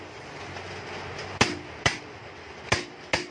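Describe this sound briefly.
Sharp, irregular metal knocks and taps on a steel motorcycle muffler canister as its cut section is worked loose by hand.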